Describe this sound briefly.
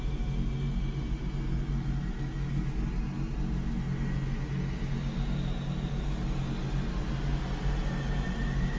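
A loud, steady low drone, with faint wavering high tones drifting slowly up and down above it.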